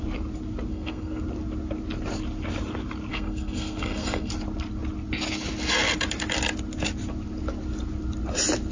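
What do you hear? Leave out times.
Close-up chewing and biting of a mouthful of grilled beef, rice and kimchi, with irregular soft crunches and small wet clicks. A steady low hum runs underneath.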